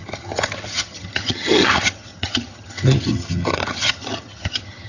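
Gloved fingers sliding and flicking 1992 Donruss baseball cards through a stack: a run of short papery clicks and rustles. A brief low murmur of voice comes a little past the middle.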